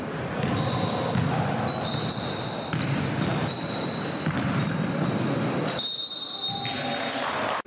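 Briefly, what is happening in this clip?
A basketball being dribbled and bouncing on a wooden gym floor during play, with sharp knocks echoing in a large sports hall.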